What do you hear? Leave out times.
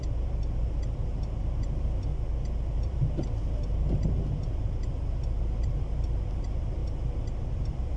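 Car engine idling, heard from inside the cabin as a steady low rumble, with a regular light ticking over it.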